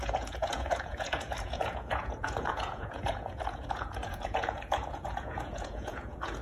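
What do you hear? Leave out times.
A beagle lapping up beef broth from a stainless steel bowl.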